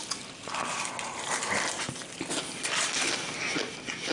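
Close-miked chewing of a mouthful of lettuce-wrapped pork belly: irregular wet mouth clicks and smacks.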